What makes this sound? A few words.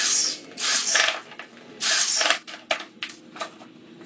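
electric drill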